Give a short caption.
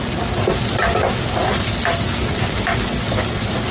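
Chopped garlic and shallot sizzling steadily in hot oil in a wok.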